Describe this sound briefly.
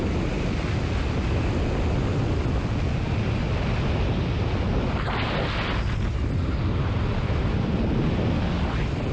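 Heavy wind noise on the microphone from the rush of air in fast flight under a paraglider wing: a loud, steady rushing, swelling and easing with gusts.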